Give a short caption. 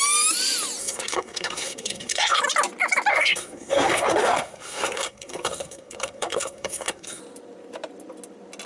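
Small metal clicks and clinks of screws, hardware and a tool against a white metal desk frame being assembled by hand, scattered irregularly.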